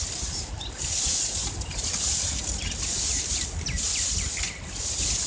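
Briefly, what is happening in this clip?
Water swishing and sloshing in a metal pot as pieces of fish are washed by hand, in repeated bursts, with birds chirping around and wind rumbling on the microphone.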